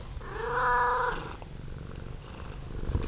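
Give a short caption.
Domestic cat purring steadily and loudly, close to the microphone.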